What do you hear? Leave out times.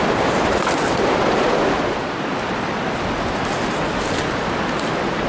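Storm wind rushing steadily through the woodland trees.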